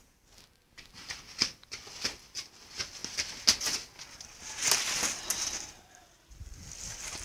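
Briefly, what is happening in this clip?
Black plastic sheet rustling and flapping as it is pulled about and waved.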